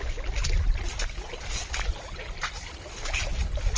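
Leafy rice plants rustling and swishing in quick, irregular brushes as they are pushed through, over a steady low wind rumble on the microphone.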